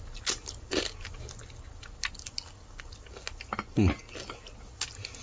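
Chewing and biting on crispy air-fried chicken wings, with scattered sharp crunches.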